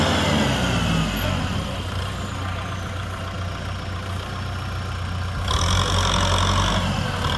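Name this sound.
tractor engine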